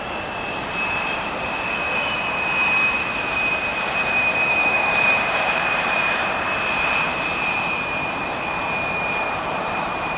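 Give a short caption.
Embraer E175 regional jet's twin GE CF34 turbofan engines.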